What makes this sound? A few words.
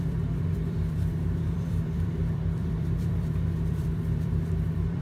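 machine hum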